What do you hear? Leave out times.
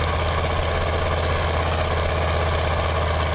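6.5 L turbo-diesel V8 of a 1996 Chevy K1500 running under load through a straight-piped 4-inch turbo-back exhaust.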